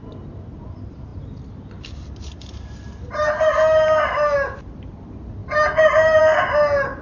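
Rooster crowing twice, each crow about a second and a half long, with a short gap between them.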